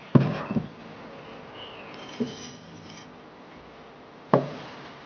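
Tea utensils handled on a wooden table: a few sharp knocks and clinks, a quick cluster about half a second in, a lighter one in the middle and a loud one near the end, with a brief soft rustle between them.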